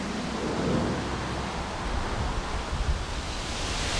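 Wind on the microphone: an uneven low rumble with rustling, and no distinct events.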